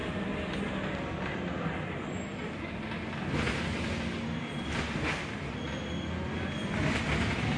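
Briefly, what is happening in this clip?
Interior of a moving Scania articulated bus: a steady engine drone and road rumble.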